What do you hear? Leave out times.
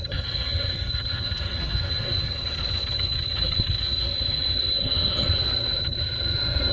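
Steady high-pitched whine from a 2200kv brushless motor and its speed controller as an RC rock crawler creeps up a boulder at low throttle. Low knocks come from the truck working over the rock.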